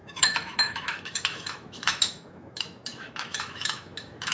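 Metal spoon stirring a runny sauce in a small glass bowl, clinking and scraping against the glass in quick, irregular strokes that start about a third of a second in.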